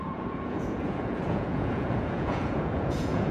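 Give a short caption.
Vintage 1930s R1-9 subway cars running into an underground station.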